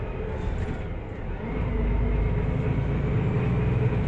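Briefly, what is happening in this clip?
Cabin ride noise of a Solaris Urbino 18 IV articulated city bus on the move: a steady low rumble with a drivetrain whine and occasional interior rattles.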